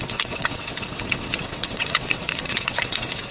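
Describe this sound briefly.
Underwater reef crackle: irregular sharp clicks and snaps over a low hiss, the sound of snapping shrimp.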